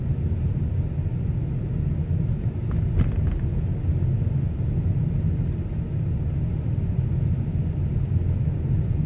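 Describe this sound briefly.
A car driving on a snow-covered road, heard from inside the cabin: a steady low rumble of engine and tyre noise.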